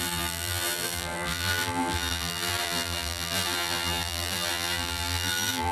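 Power drill boring a hole into a welded steel frame, the motor whining steadily as the bit cuts through the steel. It eases off briefly about a second in, and again near the end.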